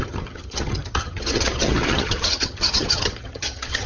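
Rustling and crinkling of a shopping bag and plastic-wrapped groceries being rummaged through and lifted out, with a few sharp knocks of handling.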